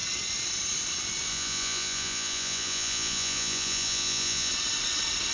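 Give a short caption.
Zipline trolley pulleys running along the steel cable.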